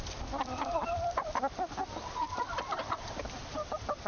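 A flock of domestic laying hens clucking, with many short calls overlapping over a steady low rumble.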